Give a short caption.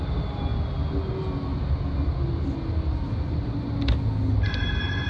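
Flexity tram running on street track, heard from inside the cab: a steady rumble of wheels on rail. The traction motors' whine falls in pitch as the tram slows.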